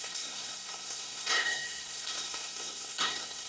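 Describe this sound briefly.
Paneer cubes sizzling steadily as they shallow-fry in hot oil, with a metal spatula scraping and clinking against the pot several times as the cubes are turned over.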